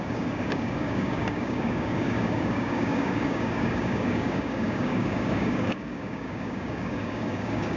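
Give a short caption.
Potato peeling and washing machine running: its geared electric motor turns the spiral brush roller, tumbling wet potatoes in a steady mechanical rumble. Occasional knocks come as peeled potatoes drop down the stainless-steel discharge chute.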